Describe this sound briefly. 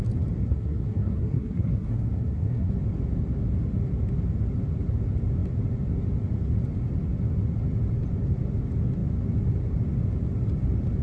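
Steady cabin noise of an Airbus A330-300 airliner descending towards landing: a loud, even rumble of engines and airflow heard through the fuselage, with a steady hum running through it.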